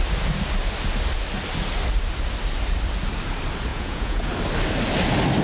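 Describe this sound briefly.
Ocean surf washing up the beach.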